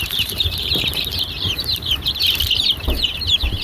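A brood of young chicks peeping continuously: many short, high, falling cheeps overlapping one another.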